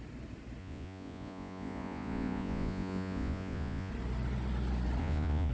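A car driving up the road and passing close by, its low engine drone and tyre noise growing steadily louder as it nears.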